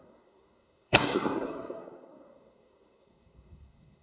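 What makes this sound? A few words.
rifle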